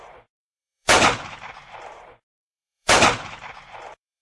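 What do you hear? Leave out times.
Four gunshots, each a sharp crack with a short echoing tail.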